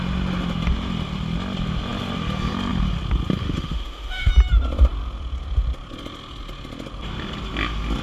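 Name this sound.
dirt bike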